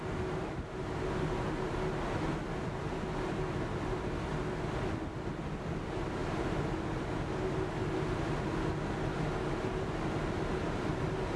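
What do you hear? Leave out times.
Stena Superfast VIII ferry under way, heard from the open deck: a steady machinery hum from the ship with water rushing along the hull and wind buffeting the microphone.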